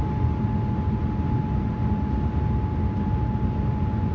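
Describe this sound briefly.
Jet airliner cabin noise in flight, heard at a window seat: a steady low rumble of engines and rushing air, with one constant whining tone above it.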